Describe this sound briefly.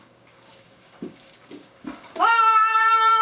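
A child's voice imitating a turkey: a string of short squeaky, gliding calls.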